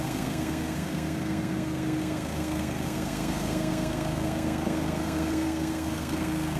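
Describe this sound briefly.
Hurricane X3 stand-on leaf blower running steadily, a constant engine drone under the rush of its air blast as it pushes wet leaves.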